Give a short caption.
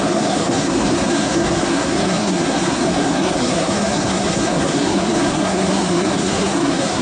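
Wet wire drawing machine running while it draws stainless steel wire: a steady mechanical hum and whir that does not change.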